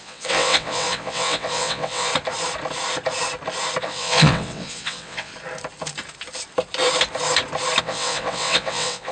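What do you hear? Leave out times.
Hand-operated rope-cutting rig for testing a knife's edge wear.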